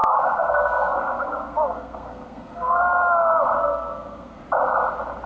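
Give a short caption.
Film soundtrack squeezed into a narrow midrange band, so it sounds thin and muffled, carrying sounds that slide up and down in pitch, including growling and frantic voices.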